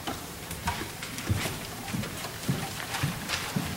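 Soft footsteps on a wooden stage floor, irregular knocks about two a second.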